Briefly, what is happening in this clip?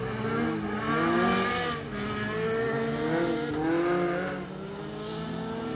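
Several stock cars racing on a dirt oval, their engines revving up and dropping again as they accelerate down the straights and lift for the turns, many engine notes overlapping.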